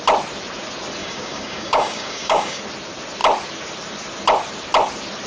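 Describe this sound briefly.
A series of about eleven sharp wood-block-like knocks at uneven intervals, each with a short ringing tone, over a steady hiss.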